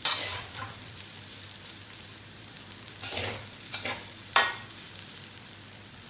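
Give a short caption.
Slotted metal spatula scraping and knocking against a metal wok as fried rice is stirred and turned, in irregular sharp scrapes, some in quick pairs, over the steady sizzle of the rice frying. The rice is almost done, toasting in the pan.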